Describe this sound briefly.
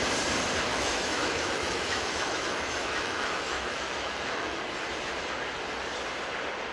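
Freight train's wagons and tank cars rolling past: a steady rumble with fast, regular clickety-clack of wheels over rail joints.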